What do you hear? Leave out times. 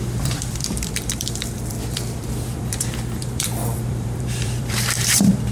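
Irregular rustling, crinkling and light knocks.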